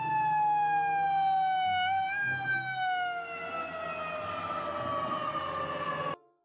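Ambulance siren sounding one long tone that slowly falls in pitch, with a low engine rumble underneath; it stops abruptly near the end.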